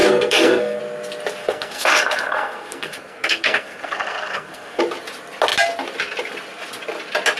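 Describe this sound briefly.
Hammer blows ringing on car-body sheet metal held under a chain pull, tapped to relieve stress so the panel settles into its new shape.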